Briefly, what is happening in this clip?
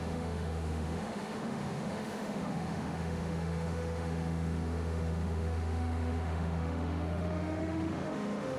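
Hyundai crawler excavator's diesel engine running steadily under load, its pitch shifting up and down as the hydraulics work the boom and bucket.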